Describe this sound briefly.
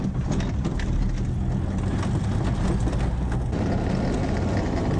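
Off-road vehicle driving over a rutted dirt track: steady engine and road rumble with scattered knocks and rattles from the body and suspension.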